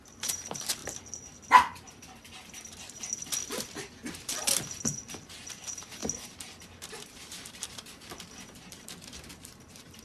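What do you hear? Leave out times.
Russian Blue kitten playing with a feather wand toy on a rug: scuffling and rustling with scattered light clicks as it pounces and bats.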